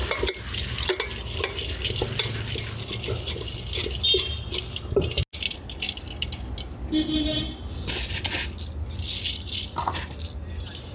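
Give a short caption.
Hands tossing and squeezing shredded cucumber noodles with spices in a stainless-steel bowl, with scattered clicks and scrapes against the steel.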